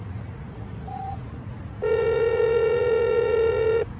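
Pay phone keypad tones beeping briefly as the last digits are dialed. Then, about two seconds in, a telephone ringback tone sounds once for about two seconds, the signal that the called line is ringing.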